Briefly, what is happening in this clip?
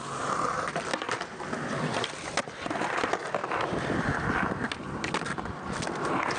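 Skateboard wheels rolling on skatepark concrete, broken again and again by the sharp clacks of the board being popped and landing.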